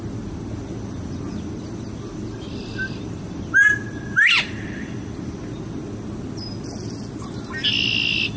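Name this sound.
quail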